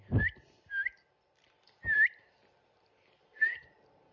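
A person whistling short upward-sliding notes, four in a row about a second apart. The first and third are the loudest and come with a low thump.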